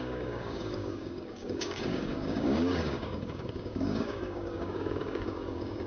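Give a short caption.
Enduro motorcycle engine blipped in repeated short revs that rise and fall in pitch, running lower between them, as the bike picks its way over rocks and through water in a creek bed.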